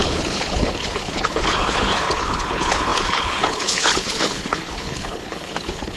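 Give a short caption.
Irregular knocking and rattling over a steady rumble, as of moving along a rough trail.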